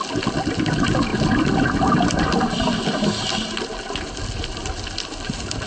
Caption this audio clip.
Scuba bubbles
Recorded during one of my scuba diving trips.